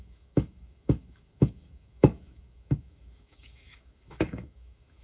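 A run of short, dull knocks, about two a second, then one more after a pause: fingers tapping a freshly glued book page down onto card on the craft table.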